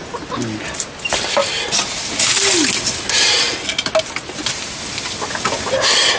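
Burning firewood sticks knocked and shifted about on an open wood-fire hearth, giving scattered sharp wooden clicks and knocks and a couple of brief hissing rushes.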